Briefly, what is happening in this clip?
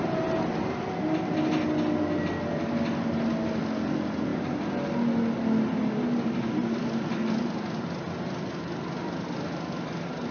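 Cabin noise inside a 2010 Scania K280 city bus under way: engine and driveline drone with tones that rise and fall as the bus speeds up and eases off, over road noise.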